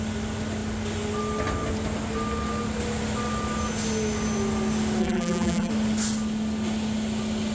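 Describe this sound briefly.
Concrete mixer trucks running in a ready-mix plant yard: a steady diesel drone with a constant hum, and engine pitch rising and falling.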